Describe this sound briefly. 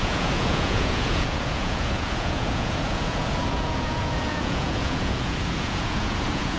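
A waterfall in full rainy-season flow: a very loud, steady rush of white water crashing over boulders at close range.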